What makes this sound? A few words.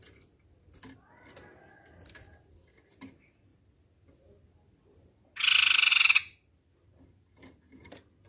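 babbler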